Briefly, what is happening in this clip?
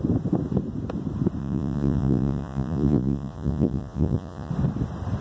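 Wind buffeting a phone microphone outdoors.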